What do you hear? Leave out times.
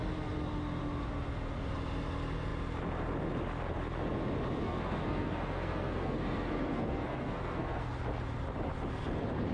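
Motorcycle engine running under way, its pitch climbing and dropping back several times as the bike accelerates and slows, with wind rushing over the microphone.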